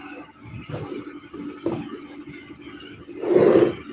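Pencil and plastic set square working on drawing paper: faint scratches and small taps, then a louder scraping stroke of about half a second near the end as a line is drawn along the set square.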